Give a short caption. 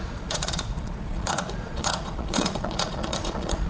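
Small ratchet wrench clicking in short bursts as it backs out bolts on the frame of a reloading press.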